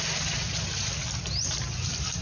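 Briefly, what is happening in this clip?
Outdoor background noise.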